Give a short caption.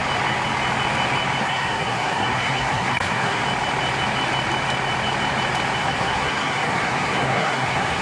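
Fire truck diesel engine running steadily.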